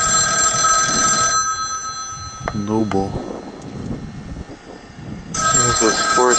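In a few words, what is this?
telephone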